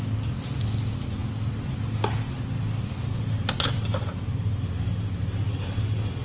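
A few light clicks and taps, a small cluster about three and a half seconds in, as a truck inner-tube valve with its metal stem and rubber base is handled, over a steady low hum.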